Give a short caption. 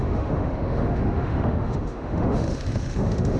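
Steady low rumble of road traffic on the bridge overhead, mixed with wind on the microphone.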